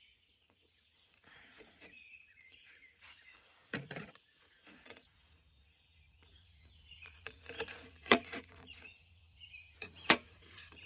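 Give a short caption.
Scattered knocks and clatters of a pie iron and a toasted sandwich being handled on a plastic cutting board, a few of them sharp and loud.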